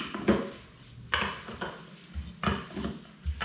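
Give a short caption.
A rolling pin working bread dough thin on a granite countertop: a low rolling rub broken by a string of sharp, irregular knocks and clatters as the pin meets the stone, about eight of them.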